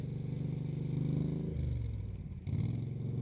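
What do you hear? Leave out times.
Argo HDI amphibious ATV's engine running under load in low range as the tracked machine pushes through flood water.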